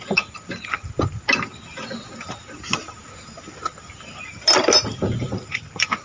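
Hand ratchet wrench clicking as the head bolts of an excavator's hydraulic boom cylinder are tightened, with scattered clicks, a quiet spell in the middle, and a quick run of clicks about four and a half seconds in.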